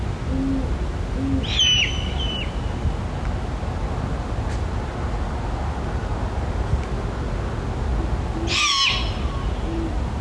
Soundscapes > Nature
Barn owls and Great Horn Owl in the night 09/22/2024
Owls in the night
birds, owls